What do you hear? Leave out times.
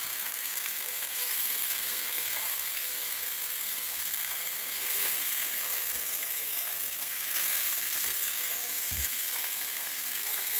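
Seasoned oxtail pieces frying in vegetable oil in a stainless steel skillet as they brown: a steady high sizzle that swells a few times.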